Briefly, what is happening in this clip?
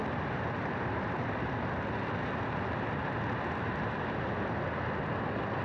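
F-1 rocket engine gas generator, a liquid-oxygen and kerosene burner, hot-firing on a test stand: a loud, steady rush of combustion noise from deep rumble up to hiss, with no change in level.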